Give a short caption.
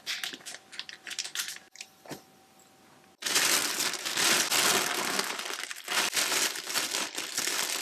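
Thin plastic bag rustling and clicking as raw eggs are cracked into it over marinating pork chops.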